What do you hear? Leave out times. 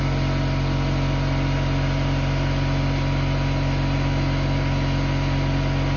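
Airbrush air compressor running steadily, a loud even motor hum with hiss over it, supplying air while the airbrush sprays.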